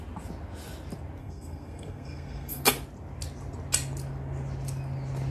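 Someone eating rice and curry by hand: soft chewing and mouth noises, with two sharp clicks about a second apart near the middle, over a steady low hum.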